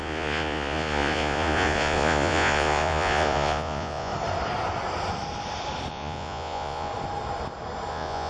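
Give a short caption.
Boeing 737-800's CFM56-7B turbofan engines on landing.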